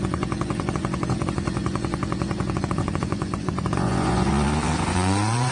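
A small motorbike engine idling with a quick, even putter, then revving up about three and a half seconds in and dropping back just before the end.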